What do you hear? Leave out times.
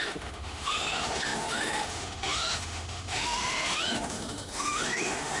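Traxxas X-Maxx RC monster truck's brushless electric motor and drivetrain whining, the pitch climbing and dropping again and again as the throttle is punched and released, over the rush of the tyres on asphalt.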